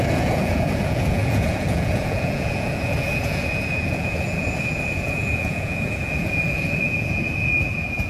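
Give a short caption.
PKP Intercity ED160 (Stadler FLIRT) electric multiple unit rolling past on the rails.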